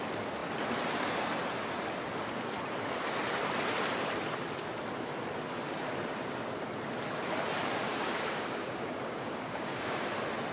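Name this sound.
ocean waves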